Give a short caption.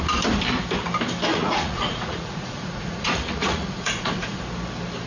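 Knocks and clatter as the old radiator of a 1999 Jeep Cherokee XJ is worked loose from its rubber bottom bushings and lifted out.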